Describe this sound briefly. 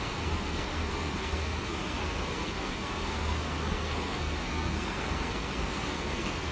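Steady rushing of shallow river rapids, with a low, uneven rumble underneath.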